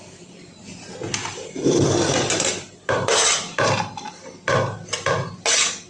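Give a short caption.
A metal spoon scraping and knocking against a steel plate and bowls as grated guava is moved between them.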